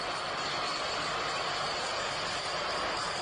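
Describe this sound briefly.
Tracked rice combine harvesters running loud: a steady, dense machine noise of engine and threshing gear, with a thin high whine held over it.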